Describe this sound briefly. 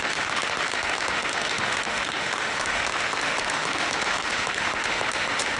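Large theatre audience applauding, dense and steady, with no let-up.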